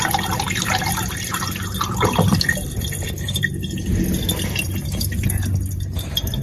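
Miniature toilet's flush water swirling down the bowl and draining away, fading to a quiet trickle with scattered drips as the bowl settles.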